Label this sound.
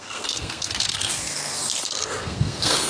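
aerosol spray can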